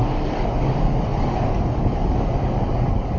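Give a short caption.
Mercedes-Benz CLA250 heard from inside the cabin while driving: its turbocharged four-cylinder engine running with a steady low drone under constant tyre and road noise.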